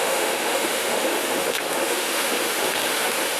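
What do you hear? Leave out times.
Handheld propane torch burning with a steady rushing hiss as its flame heats the plastic kayak hull to melt in patches, the sound changing abruptly several times between stretches.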